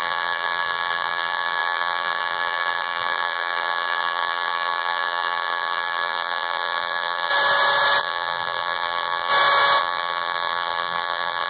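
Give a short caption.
Homemade CNC router's spindle motor running at a steady speed with an even whine.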